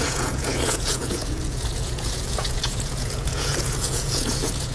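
Close-miked eating: biting, chewing and tearing of honey-grilled chicken, with plastic food gloves crinkling, in irregular small clicks and rustles over a steady low rumble.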